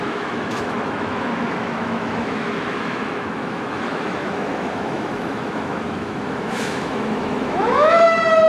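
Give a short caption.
Fire truck siren.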